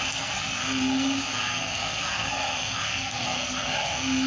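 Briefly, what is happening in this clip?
Chorus of many frogs calling after heavy rain: a steady drone of overlapping calls.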